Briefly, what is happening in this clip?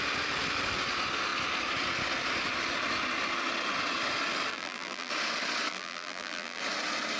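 A 1:10-scale radio-controlled T-34/85 model tank driving, its drive and tracks running with a steady mechanical noise and fine rapid clicking.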